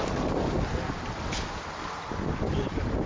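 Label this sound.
wind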